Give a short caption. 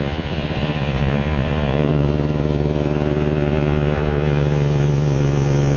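Performance mini bike's small single-cylinder engine running as it is ridden.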